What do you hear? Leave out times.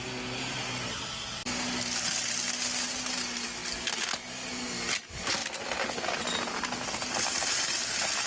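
Shark upright vacuum cleaner running on carpet with a steady motor drone.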